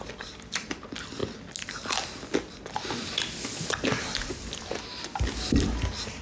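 A man chewing a mouthful of crisp piadina pizza crust, with irregular crunches and wet mouth clicks.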